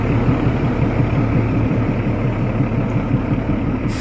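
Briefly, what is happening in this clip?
Narrow-gauge diesel locomotive of the Kalka–Shimla toy train running slowly past, its engine beating with a steady low throb.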